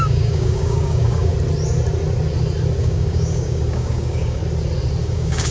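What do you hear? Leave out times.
A steady low motor hum.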